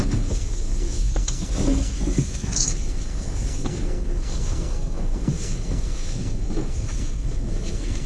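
Low, steady rumble of a Toyota off-road truck driving over frozen grass, with wind buffeting the microphone.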